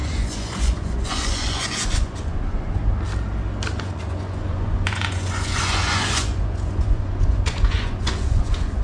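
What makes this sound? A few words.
paper cutting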